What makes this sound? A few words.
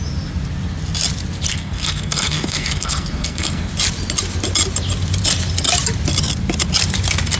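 dry leaves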